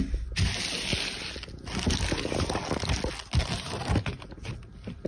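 Rustling and crinkling as a mesh basketball jersey is handled and moved about, with scattered clicks and light knocks. The rustle is strongest from about half a second in until past three seconds, then drops to occasional clicks.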